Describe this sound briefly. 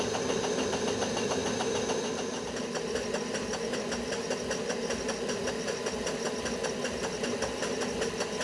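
PM Research 6CI model horizontal steam engine running steadily on steam from a copper vertical fire-tube boiler, with rapid, even exhaust beats.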